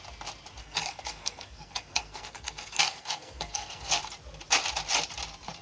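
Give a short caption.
Thin clear plastic bottle being handled and squeezed, crinkling and crackling in irregular clicks.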